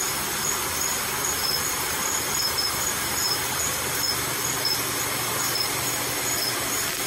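Insect chirping: short, high chirps repeated every half second to a second, over a steady low hum.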